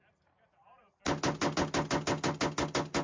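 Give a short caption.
Genesis Arms Gen-12 semi-automatic 12-gauge shotgun fired as fast as the trigger can be pulled.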